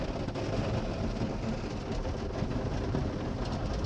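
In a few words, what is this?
car wash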